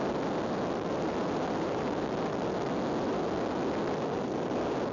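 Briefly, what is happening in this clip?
Aircraft noise.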